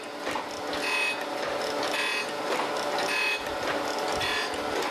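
Landis surface grinder running with a steady motor and wheel whine. The wheel grinds the straight-edge castings in a short burst of grinding noise about once a second as the reciprocating table carries them under it, taking a roughing cut.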